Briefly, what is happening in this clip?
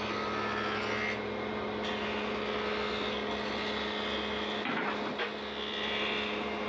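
Old cast-iron thickness planer running with a steady hum, its cutterhead planing wooden boards fed through one after another. The high cutting noise swells while a board is in the machine and drops back to the motor's hum between boards, several times over.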